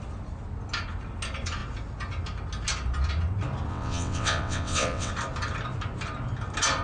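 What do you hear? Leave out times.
Metal clicking and clinking of a steel U-bolt exhaust clamp being fitted by hand around an exhaust pipe, its nuts turned on finger-tight.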